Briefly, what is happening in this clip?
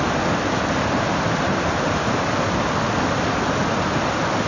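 Whitewater rapids of the South Fork Snoqualmie River rushing over boulders, a steady loud roar of water. The river is running high, swollen by heavy rain washing away fresh snow.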